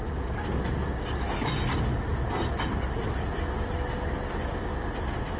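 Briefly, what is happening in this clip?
Alco diesel locomotives running with a steady low rumble while one is shoved slowly along the track.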